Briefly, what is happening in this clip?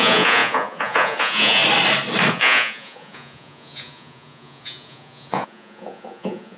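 Hand work on a drill armature being rewound with new wire.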